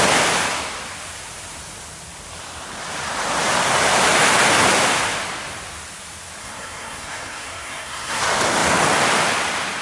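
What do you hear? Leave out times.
Ocean surf.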